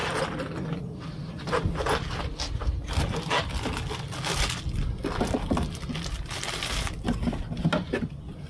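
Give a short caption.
A small cardboard box of sanding discs and its plastic wrapping are handled and opened, with crinkling and tearing.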